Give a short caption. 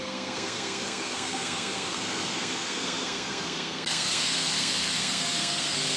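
Laton Waterfall's roar.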